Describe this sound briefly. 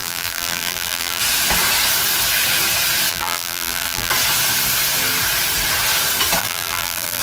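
Sliced pork sizzling as it is stir-fried in a pot over a gas flame, a steady loud hiss, with the stirring utensil clicking and scraping against the pot now and then.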